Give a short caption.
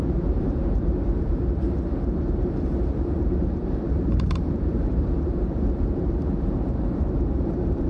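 Steady road and engine rumble heard from inside a car's cabin while it is driven along an expressway.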